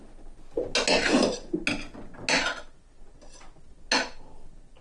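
Cutlery clinking and scraping against dinner plates during a meal: four or five separate clinks and scrapes about a second apart, with a longer run of clatter about a second in.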